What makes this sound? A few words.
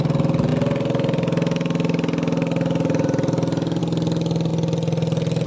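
engine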